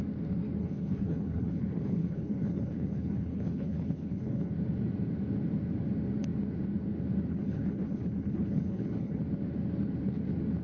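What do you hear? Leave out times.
Steady cabin noise of a Boeing 737 climbing after takeoff: the jet engines and rushing airflow make a low, even drone, with a few faint steady tones above it.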